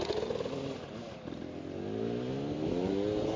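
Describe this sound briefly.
Dirt bike engine revving as it is ridden.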